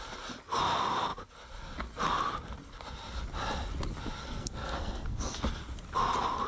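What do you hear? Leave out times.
An enduro rider breathing hard from exertion.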